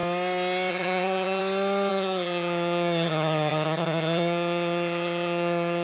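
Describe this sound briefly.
Husqvarna 395XP two-stroke chainsaw running at full throttle under load, ripping a fir log lengthwise on a Granberg Alaskan chainsaw mill.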